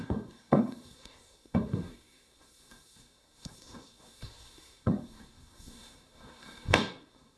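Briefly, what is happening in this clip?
Wooden knocks and bumps of particleboard Kallax shelf panels as a board is worked onto its dowels.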